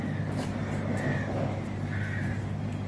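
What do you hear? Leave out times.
British Rail Class 66 locomotive's two-stroke V12 diesel running with a steady low drone. A few short high chirps sound over it.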